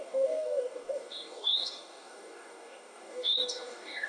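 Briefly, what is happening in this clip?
Morning birdsong.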